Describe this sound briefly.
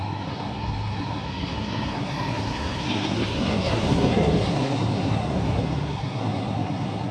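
Street traffic: a small box truck drives past.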